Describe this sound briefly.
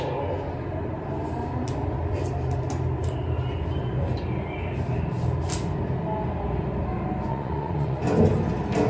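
Small clicks and rustles of a plastic Colgate toothpaste tube and a biscuit being handled, a few sharp ticks scattered through, over a steady low hum.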